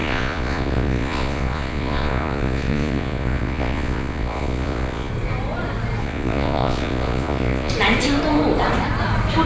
Huangpu District, Shanghai - L10( Shanghai Metro)
from East Nanjing Road Station to Yuyuan Garden Station, Binaural recording, Zoom H6+ Soundman OKM II